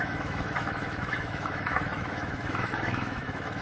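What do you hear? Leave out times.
A small motor vehicle running at a steady pace along a dirt track, a continuous low rumble with scattered light clicks over it.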